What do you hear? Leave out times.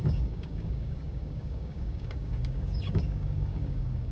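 Car driving on a rainy road: a steady low rumble of engine and tyres, the engine note rising and falling several times, with scattered short knocks.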